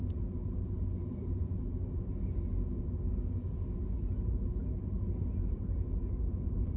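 Steady low rumble of a car driving, with engine and tyre noise heard from inside the cabin.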